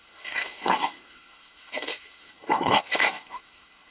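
A paper page of a picture book being handled and turned, heard as a few short, faint rustles and crinkles.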